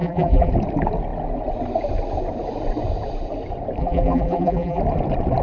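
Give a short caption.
Scuba diver breathing through a regulator underwater.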